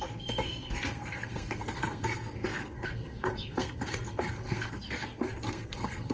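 Wooden spoon stirring flour into a stainless steel saucepan of chocolate batter: soft scraping with irregular light clicks and taps of spoon and tipped metal bowl against the pan, a few sharper ones in the middle.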